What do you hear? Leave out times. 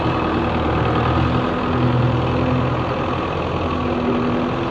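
Belarus tractor's diesel engine running steadily as it drags a rear levelling blade through a flooded, muddy field.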